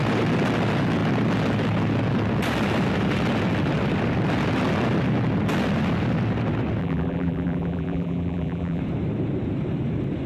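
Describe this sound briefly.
Loud, sustained rushing roar of an explosion's blast of air and dust through a tunnel, holding steady and easing only slightly, with a few brief crackles.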